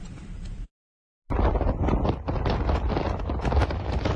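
Wind buffeting a phone microphone from a moving vehicle, loud, over a low road rumble. About half a second in, the sound cuts to silence for half a second, then the buffeting comes in with quick irregular gusts.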